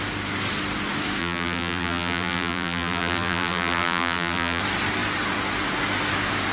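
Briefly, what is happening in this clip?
PET bottle washing and recycling line machinery running: a steady dense hiss with a low, even electric hum beneath it.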